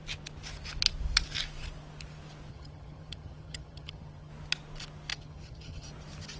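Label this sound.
metal case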